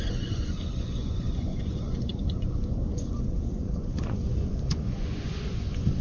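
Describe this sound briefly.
A steady low rumble.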